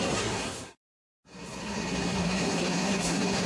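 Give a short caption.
Freight train of hopper cars rolling past at close range, a loud continuous rumble of wheels on rail with clicks as the wheels cross the rail joints.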